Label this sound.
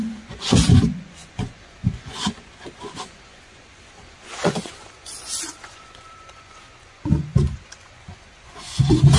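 knocking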